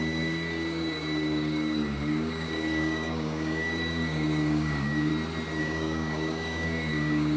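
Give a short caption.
Sanitaire S675 commercial upright vacuum running continuously on a rug, with a steady high jet-like whine over its motor drone. The lower drone wavers up and down as it is pushed back and forth.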